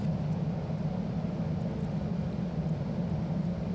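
Steady low hum of background room noise.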